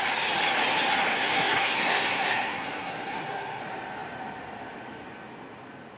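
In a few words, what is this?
train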